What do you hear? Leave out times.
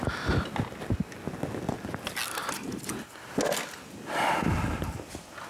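Hand tools clicking and clinking against the aluminium crankcase of a Polaris RZR 900 XP engine as its case-half bolts are worked loose.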